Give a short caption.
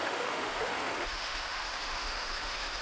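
Water running and trickling in a steady rush that changes character abruptly a few times.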